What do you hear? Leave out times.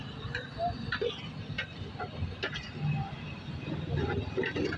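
Irregular light clicks and small clatters from French-fry stall work with metal cookware and cut potatoes, over a low steady rumble.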